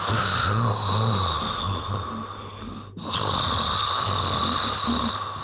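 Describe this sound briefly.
A person snoring: three long snores one after another, each with a low rattle under a breathy hiss, broken by short pauses.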